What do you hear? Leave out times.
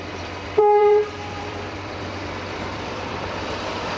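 Marub UAM-215 track maintenance vehicle shunting a railway crane wagon.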